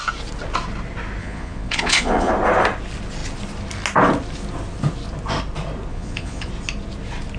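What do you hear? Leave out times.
Small plastic clicks, taps and short rubbing noises from handling lab ware on a bench: a micropipette, small plastic tubes and petri dishes.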